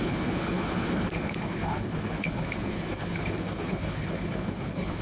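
Steady low drone of aircraft on an airport apron, with people talking and two sharp clicks about one and a half seconds in.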